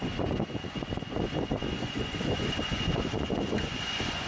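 Airplane engine noise mixed with uneven gusts of wind on the microphone, with a thin steady high whine running throughout.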